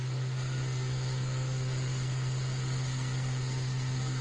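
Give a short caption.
Yamaha VXR 1.8 WaveRunner's four-stroke engine and jet pump running at a steady cruising speed, one held engine note with a high whine and rushing water beneath.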